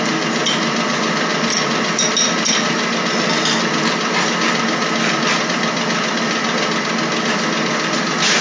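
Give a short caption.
A 100-year-old metal shaper running as it cuts steel, with a steady mechanical hum from its drive and now and then a sharp click.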